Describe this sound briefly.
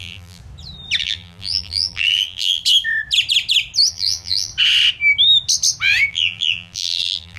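Asian pied myna singing a rapid, varied jumble of whistles, chirps and harsh buzzy notes.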